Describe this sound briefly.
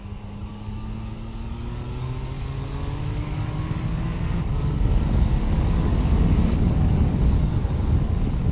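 Triumph Tiger Sport 660's three-cylinder engine under acceleration.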